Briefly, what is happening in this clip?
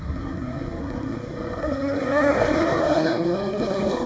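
Off-road race car engine passing close under power.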